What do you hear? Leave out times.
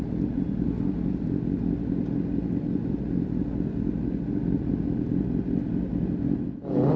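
Honda CBR600RR inline-four engine with a Leo Vince exhaust running steadily.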